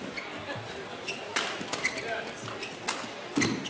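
Badminton rally: rackets striking a shuttlecock in a few sharp cracks, the loudest about three and a half seconds in, over the hum of a sports hall.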